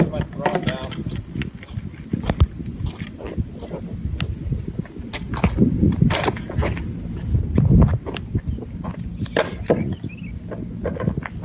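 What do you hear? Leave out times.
Outdoor ambience with a steady low hum, scattered sharp taps and clicks, and faint voices now and then.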